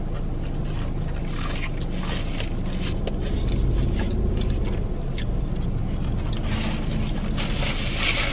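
Steady low rumble inside a parked car, with faint chewing, and paper rustling near the end as a napkin is handled.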